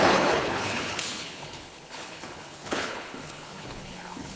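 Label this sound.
thump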